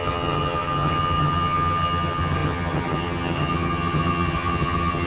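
Helicopter running, heard from inside its cabin: a steady whine made of several held tones over a low rumble.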